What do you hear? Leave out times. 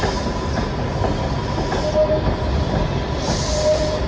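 WMATA Metrorail train running past at a distance: a steady low rumble with short squeaks now and then.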